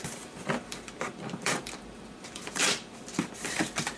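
Objects being handled and packed: a string of irregular rustles and small clicks, with one louder clatter about two and a half seconds in.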